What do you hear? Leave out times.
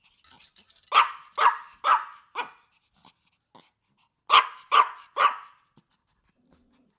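A Chihuahua barking in bursts of two to four quick barks.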